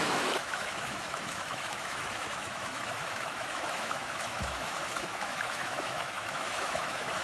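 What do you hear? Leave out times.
Stream water running over stones, a steady rush.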